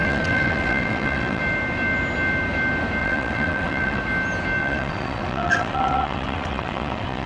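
Railroad crossing warning bell ringing over the low rumble of a departing freight train, the bell stopping about halfway through as the gates finish rising. A couple of short beeps follow soon after.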